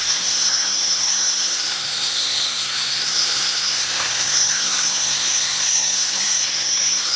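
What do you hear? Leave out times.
Angle grinder with a sanding disc running against a wooden block, its high motor whine dipping and recovering in pitch as it is pressed into the wood.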